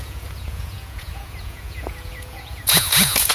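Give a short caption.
Small birds chirping faintly.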